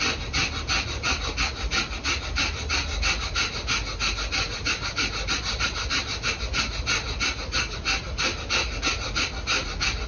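Kapalabhati (Breath of Fire) breathing: quick, forceful exhales through the nose in an even, rapid rhythm of about two to three a second, each a short, faint hiss of air, with the inhales coming passively between them.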